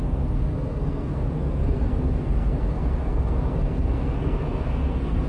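Steady engine and tyre rumble of a small truck cruising on a highway, heard from inside the cab.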